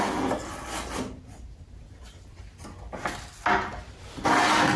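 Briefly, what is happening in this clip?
Thick wooden boards sliding and scraping across the metal top of a table saw and against its fence, with a few knocks as they are shifted and set down; the saw is not running. Several separate scrapes.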